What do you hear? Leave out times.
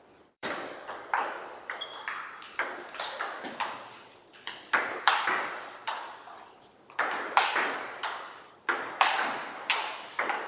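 Table tennis rally: the celluloid-type plastic ball clicking sharply off the bats and the table, one click after another, each with a short ringing tail. A few quieter clicks come first.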